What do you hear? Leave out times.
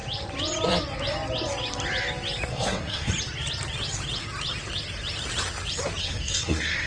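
Muscovy ducklings peeping.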